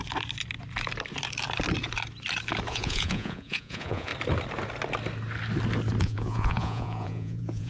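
Handling noise from weighing a largemouth bass on lip grips and a hanging scale in a plastic kayak: scattered clicks, knocks and rustles, with two sharper knocks about six seconds in. A steady low hum runs underneath.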